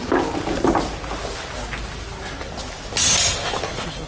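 Two steel training longswords clashing once, a sharp metallic strike with a brief ring, a little over three seconds in.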